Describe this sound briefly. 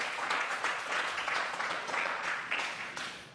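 A small group clapping together.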